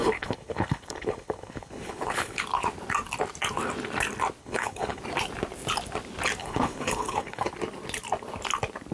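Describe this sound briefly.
Close-miked chewing of a mouthful of spaghetti in rose sauce: irregular wet smacks and clicks of the mouth and lips, going on without a break.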